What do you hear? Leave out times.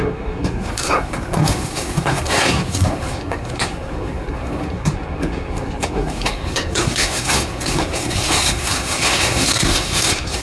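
Plastic shrink wrap being cut and torn off a cardboard box.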